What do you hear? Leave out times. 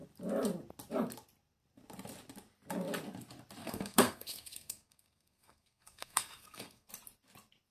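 Schipperke puppy splashing water in a plastic tub with its paws and mouth, dense splashing with a couple of sharp knocks against the plastic.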